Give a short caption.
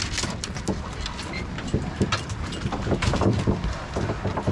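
Irregular knocks and slaps on a fishing boat's deck as black rockfish are unhooked from a jig line: the fish flop on the deck hatches and the hooks and gear clatter, over a steady low rumble.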